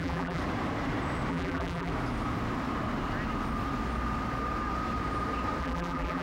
Panorama sonoro: cigarras em árvores no Calçadão e em uma praça próxima cantavam, veículos transitavam por uma rua transversal ao Calçadão e pedestres circulavam pelo local. Um chafariz funcionava e a água circulava por ele.
Sound panorama: cicadas in trees on the boardwalk and in a nearby square sang, vehicles crossed a street cross the boardwalk and pedestrians circulated around the place. a fountain worked and water flowed through it.